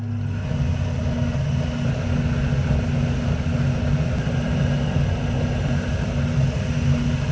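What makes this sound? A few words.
sandpaper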